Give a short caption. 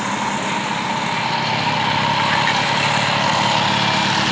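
1980s Hero Majestic moped's small two-stroke engine idling steadily, running after being repaired.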